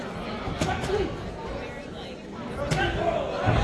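Boxing crowd noise: scattered voices calling out over the arena hubbub, with two sharp smacks of punches landing, about a second in and near three seconds.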